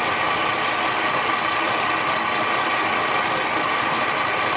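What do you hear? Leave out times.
Mini lathe running steadily, its motor and gear train whining, while the cutting tool faces off a 6061 aluminium pulley blank.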